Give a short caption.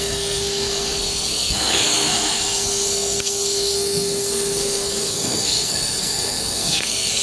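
Acctek ATC CNC router running with a steady hiss and a low hum.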